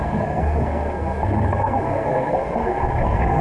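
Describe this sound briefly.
Scuba exhalation bubbles heard underwater.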